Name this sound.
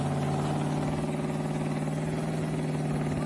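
truck engine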